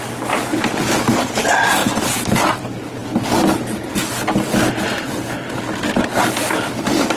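Cardboard box scraping and rustling with scattered light knocks, as hands try to grip a CRT monitor wedged tightly inside it.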